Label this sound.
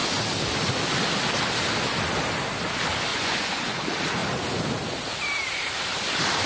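sea waves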